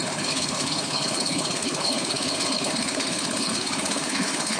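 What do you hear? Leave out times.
Insects trill steadily.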